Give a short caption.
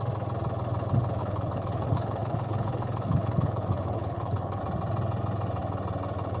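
Tractor engine running steadily at idle.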